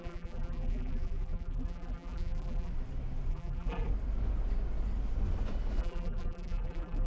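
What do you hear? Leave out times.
MAN Lion's City city bus driving, heard from the driver's cab: steady engine and road rumble.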